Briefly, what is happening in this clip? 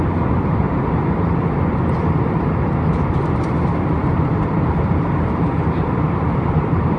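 Steady in-flight cabin noise of an Airbus A320-214, heard from a window seat over the wing: the even hum of its CFM56 turbofan engines mixed with the rush of air past the fuselage, with a faint steady whine in it.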